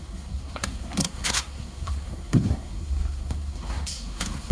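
Russian Blue kitten's claws scratching and tapping on a plastic pet carrier: scattered light clicks and short scrapes, with one louder knock about two and a half seconds in.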